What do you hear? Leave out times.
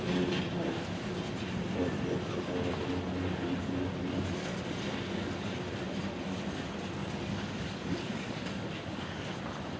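Freight cars of a long train rolling past, wheels clacking over rail joints with a steady rumble.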